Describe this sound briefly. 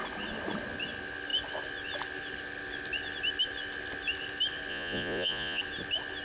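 A night chorus of calling animals.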